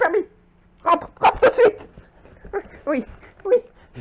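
A series of short, high yelps, about eight in four seconds, several of them in quick succession in the middle.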